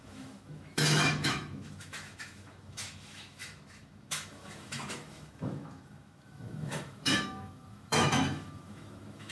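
A cooking pan being handled and set down: a series of clanks and knocks with short ringing, the loudest about a second in and four more spread through the rest.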